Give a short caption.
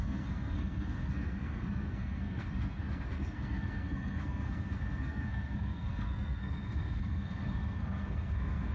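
CSX freight train's cars rolling past: a steady low rumble of steel wheels on rail.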